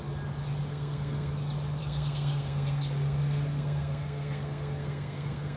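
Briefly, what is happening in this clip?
A steady low mechanical hum, with scattered short, high chirps from small birds at a seed feeder.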